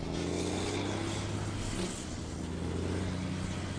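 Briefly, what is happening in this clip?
Volvo FH4 510 truck with an open, straight-piped exhaust accelerating past. Its 13-litre straight-six diesel climbs in pitch and drops back several times as it shifts through the gears.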